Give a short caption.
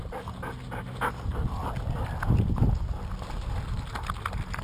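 Sled dogs moving about close by, with dog sounds and paws splashing through shallow water and mud, and a few dull low bumps.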